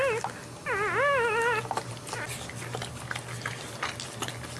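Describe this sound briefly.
Newborn Boxer puppy crying as its mother licks it.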